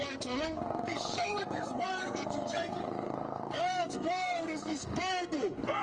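Men's voices preaching and reading aloud through a handheld microphone and amplifier, loud and raised toward the end. From about one to four seconds a steady drone runs underneath, like a vehicle engine.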